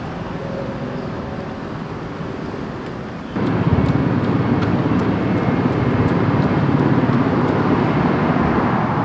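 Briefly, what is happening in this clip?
Road traffic noise, vehicles running past.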